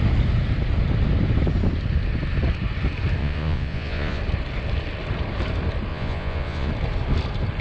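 Wind rushing over the camera's microphone on a fast bicycle descent at around 40 km/h, a loud, steady low rumble with a lighter hiss above it.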